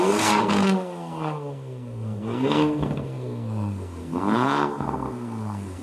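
Ford Focus ST Mk3's 2.0-litre turbocharged four-cylinder revved three times at standstill, each rev rising quickly and falling back toward idle. It runs through an exhaust with the intermediate silencer and rear silencer removed.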